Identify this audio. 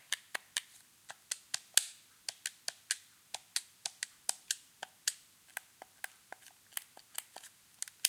click buttons
button, click, hi-tech, press, short